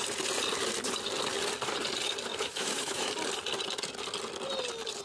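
Rattling, clattering noise from a bicycle ride, with a steady rushing hiss and many small clicks and knocks.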